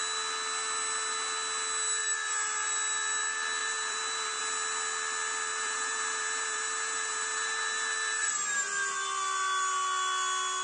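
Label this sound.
centrifugal fan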